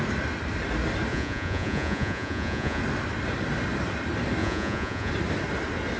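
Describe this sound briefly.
Freight train's container wagons rolling past close by, a steady rumble and clatter of steel wheels on the rails.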